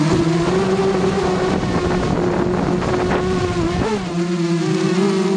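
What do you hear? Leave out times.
QAV carbon-fibre racing quadcopter in flight: its four brushless motors and propellers whine steadily, the pitch rising and falling as the throttle changes.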